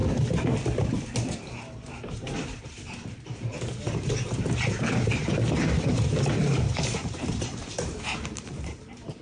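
Portidoodle puppies (Portuguese Water Dog × Poodle, about six weeks old) scampering across a wooden floor: a quick, irregular patter of small paws and claws tapping.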